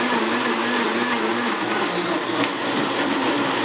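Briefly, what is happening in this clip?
High-powered countertop blender starting abruptly and running loud, crushing ice into a smoothie on an automatic program that changes speed by itself.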